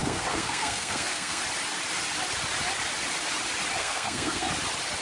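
Rushing water of a mountain stream and waterfall pouring over rock, a steady even hiss.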